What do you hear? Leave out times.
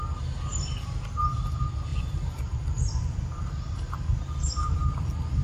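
Forest ambience: scattered faint bird chirps and short calls over a steady low rumble.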